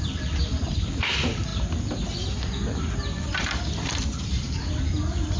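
Green bamboo poles handled and shifted on a wooden rack over a fire: a loud brief rustling swish about a second in, then two shorter rustles around three and a half and four seconds in, over a steady low rumble.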